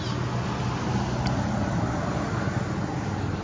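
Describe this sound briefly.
Short high-pitched squeaks from a baby macaque, falling in pitch.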